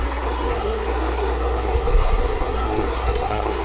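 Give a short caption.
A steady mechanical hum with several constant tones under a faint hiss.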